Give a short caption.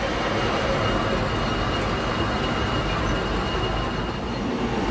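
Manual metal lathe running.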